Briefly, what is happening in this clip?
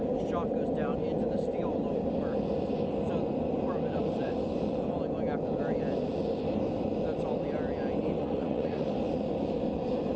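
Gas forge burner running with a steady, even roar.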